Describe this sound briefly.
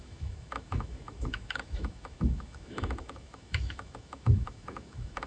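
Spektrum NX8 transmitter's scroll roller being turned and pressed under a thumb, giving quick, soft, irregular clicks in runs as the menu list scrolls.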